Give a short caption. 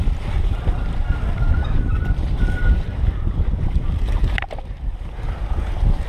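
Wind buffeting the microphone of a GoPro Hero 3 over the steady rumble of a cyclocross bike riding fast across bumpy grass, with a couple of sharp knocks from the bike.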